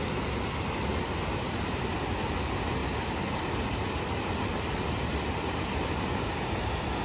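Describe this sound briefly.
Steady rush of a monsoon-swollen river pouring over a stepped weir and tumbling through boulders, a heavy flow that comes from the recent rainy season.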